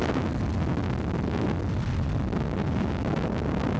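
Loud, steady rumble of a car driving at speed, heard from inside the cabin, with wind buffeting the microphone.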